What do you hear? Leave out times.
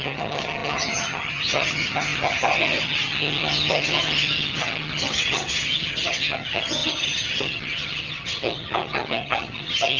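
Desi chickens in a yard: scattered short clucks over a constant high chorus of chick peeping.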